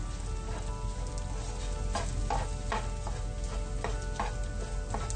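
A wooden spoon stirring and scraping okra and scrambled egg in a nonstick frying pan over the heat, with a steady frying sizzle and irregular knocks of the spoon against the pan about every half second.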